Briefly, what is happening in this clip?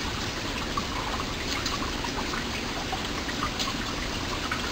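Mountain stream running steadily, a wash of trickling water with many small drips and splashes.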